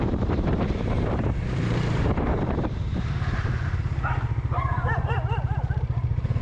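Bajaj Dominar 400's single-cylinder engine running under the rider at low speed, easing into a steady low pulsing at about two and a half seconds in. From about three and a half seconds in, dogs bark with wavering calls over it, reacting to the passing motorcycle.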